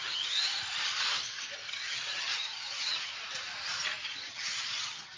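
Several electric 1/10-scale 4x4 short course RC trucks racing on dirt, their motors whirring continuously, the pitch rising and falling as the drivers work the throttle.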